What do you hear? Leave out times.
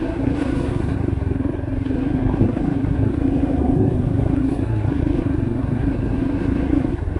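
Yamaha dirt bike engine running under changing throttle on a dirt trail.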